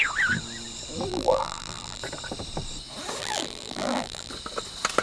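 Crickets or other insects trilling steadily, with short bursts of human voices and a few sharp clicks over them.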